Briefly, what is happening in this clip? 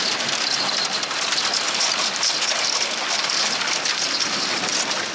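Thin canal sheet ice cracking and breaking up as a boat pushes through it: a dense, steady crackle and fizz of ice plates splitting and grinding against the hulls of moored narrowboats.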